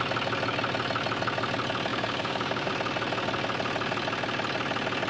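Miniature DIY tractor running steadily, an even, fast engine-like chugging that keeps the same pace throughout.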